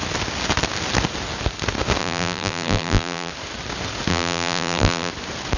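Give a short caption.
Small freshly lit campfire crackling.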